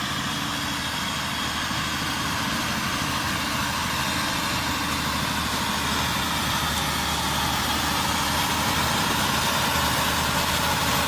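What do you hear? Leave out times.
Fendt 942 Vario tractor's 9.0-litre diesel engine running hard under load while the tracked tractor pulls a cultivator through hard soil. The engine note wavers as it works.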